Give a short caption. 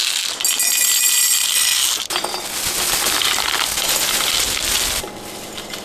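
Kitchen handling sounds: dry soybeans and loose tea poured through a plastic funnel into glass jars, with clinks of glass. Later, water running and containers handled at a stainless steel sink.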